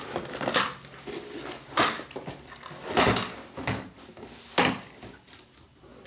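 Cardboard shipping box being handled and tipped, rustling, with a series of sharp knocks and clatters about once a second as supplement tubs and bottles are taken out and set down on a glass-topped table.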